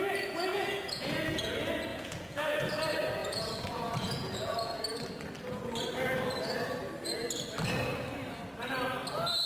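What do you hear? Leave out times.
Basketball game in a gym hall: shouting voices of players, coaches and spectators over a ball bouncing on the hardwood court.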